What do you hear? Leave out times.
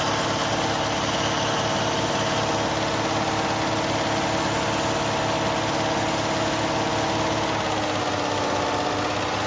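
2015 GMC Sierra's 5.3-litre direct-injection V8 held at a steady fast idle while it runs on injector-cleaner solution fed from a flush rig.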